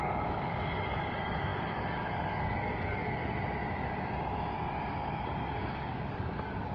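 Radio-controlled scale tractor-trailer truck driving, its electric motor giving a steady hum and whine that slowly fades as the truck moves away.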